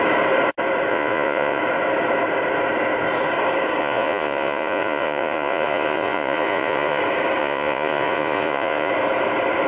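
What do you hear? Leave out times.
Stryker SR-955HPC 10-meter radio receiving on channel 19 with the squelch open: loud, steady static hiss from its speaker.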